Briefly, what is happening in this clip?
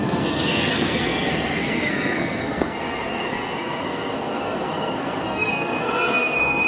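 Manchester Metrolink T68 trams running on street track, their wheels squealing in high, shifting tones on the curves, over a steady hum of city street noise.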